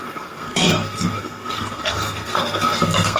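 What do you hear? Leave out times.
Wire whisk clicking and scraping against a ceramic bowl as cake batter is mixed.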